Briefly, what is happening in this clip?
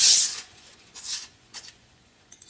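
Handling noises from fitting valve springs on an aluminium shovelhead cylinder head.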